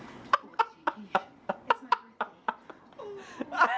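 About a dozen sharp, irregular clicks over the first three seconds, then a person laughing near the end.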